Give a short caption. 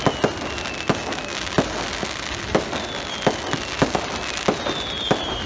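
Fireworks going off.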